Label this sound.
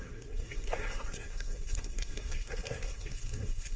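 water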